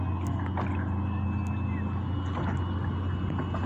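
Steady low hum of a small boat motor with choppy water splashing around a moving kayak.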